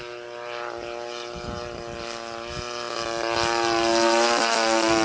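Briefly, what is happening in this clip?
Single-cylinder two-stroke petrol engine (DLE 30cc) of a radio-controlled Focke-Wulf Fw 190A model in flight, propeller buzzing. Its pitch rises and falls with throttle and as the plane passes.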